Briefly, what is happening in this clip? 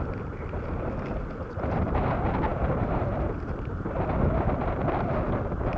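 Wind buffeting the microphone: a steady low rumble that swells and eases, with a few faint ticks above it.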